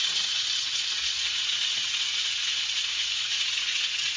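Diced raw pork belly and chopped garlic frying in hot oil in a frying pan: a steady sizzling hiss.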